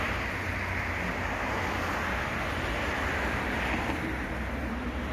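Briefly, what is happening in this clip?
Steady road traffic noise from cars on a multi-lane city road, a continuous rush with no distinct events.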